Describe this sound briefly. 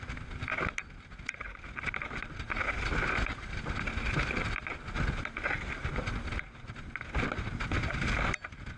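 Rigid inflatable speedboat running fast over chop: the steady drone of its twin Yamaha 350 hp V8 four-stroke outboards under wind noise, with irregular thuds as the hull hits the waves.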